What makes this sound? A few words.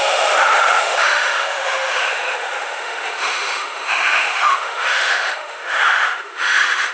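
breathing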